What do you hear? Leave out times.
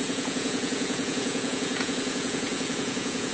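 An engine idling steadily: an even, fast-pulsing hum throughout.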